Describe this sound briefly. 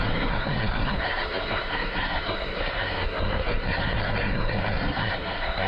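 Steady wind buffeting the microphone, with the rumble of longboard wheels rolling on coarse asphalt at downhill speed.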